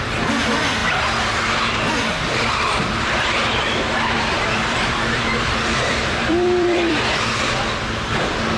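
Background noise of a large indoor RC track hall: a steady hum under an even wash of noise, with one short, slightly falling tone about six and a half seconds in.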